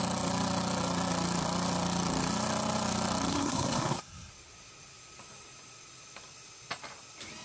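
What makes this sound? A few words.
power tool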